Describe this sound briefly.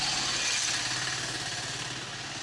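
A motor vehicle's engine running close by with a steady low note.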